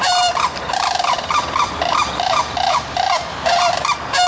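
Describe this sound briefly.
Sandhill crane chicks peeping.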